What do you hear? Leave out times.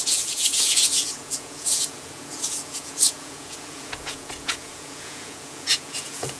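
Hands rolling and pressing soft sweet potato glutinous rice dough between the palms: soft skin-on-dough rubbing and light pats.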